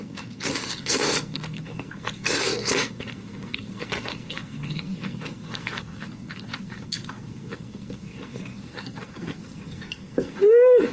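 Rice vermicelli noodles slurped in four quick noisy pulls, followed by quiet chewing with small mouth clicks. Near the end comes a short voiced 'mm' that rises and falls in pitch.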